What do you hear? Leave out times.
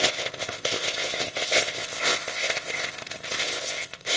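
Packaging crinkling and rustling in irregular bursts as a small product is unwrapped by hand.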